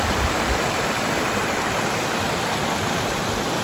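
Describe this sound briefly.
Steady rush of creek water running over and between rocks in small cascades.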